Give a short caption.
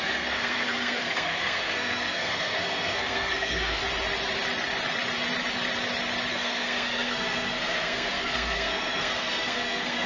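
Band sawmill blade ripping a squared waru gombong log lengthwise into planks, cutting steadily with a constant high tone over the hiss of the cut.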